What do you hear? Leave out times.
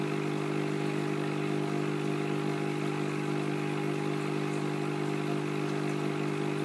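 Steady electric hum of aquarium equipment, an even drone of several pitched tones that does not change.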